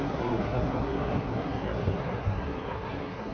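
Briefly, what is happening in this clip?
Ocean surf washing onto a beach.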